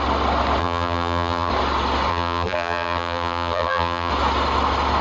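Subaru Forester engine idling steadily. A couple of short, brief voice-like sounds come about two and three and a half seconds in.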